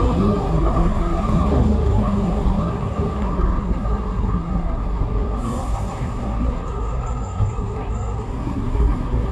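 Diesel city bus engine running as the bus pulls away and drives off, with a short hiss of air brakes about five and a half seconds in.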